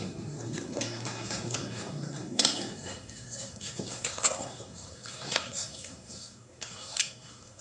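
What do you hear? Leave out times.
Puppies suckling from their mother dog.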